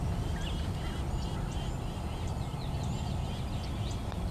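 Small birds chirping repeatedly in short, curved notes over a steady low rumble, with a sharp click about four seconds in and another just before the end.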